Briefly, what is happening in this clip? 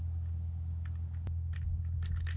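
Small clicks and rattles from a chalk line reel being handled and worked.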